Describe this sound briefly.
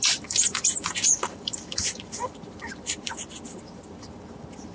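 Six-day-old Entlebucher Mountain Dog puppies suckling at their mother's teats: quick, wet smacking and clicking sounds.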